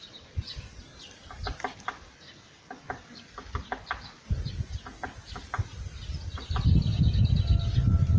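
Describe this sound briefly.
Birds calling around a lake: many short chirps and clicking calls, with a few quick high trills.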